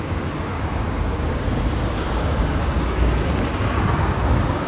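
Street traffic going by, a steady rumble of motor vehicles that grows a little louder about three to four seconds in.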